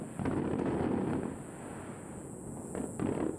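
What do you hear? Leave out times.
Fireworks going off.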